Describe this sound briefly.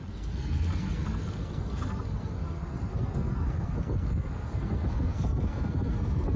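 Wind buffeting the microphone of a camera filming from a moving car, over a low road-noise rumble.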